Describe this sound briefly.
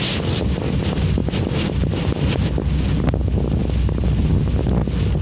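Storm wind buffeting the microphone in a moving car on a wet road: a steady low rumble, with hissing swells of wind and rain now and then.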